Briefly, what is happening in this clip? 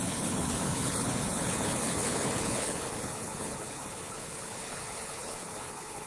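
Quadcopter drone's electric motors and propellers whining steadily over a rushing wind noise.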